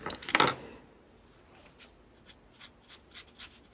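Small art tools handled on a desktop: a brief clatter of light knocks in the first second, then a few faint, light ticks spaced irregularly.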